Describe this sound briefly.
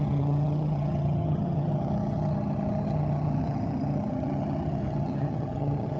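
Motor vehicle engine running steadily while travelling along a road, with road noise.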